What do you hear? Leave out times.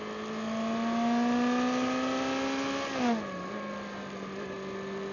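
Yamaha FZ6 S2 Fazer's 600 cc inline-four running under load while climbing. Its note rises.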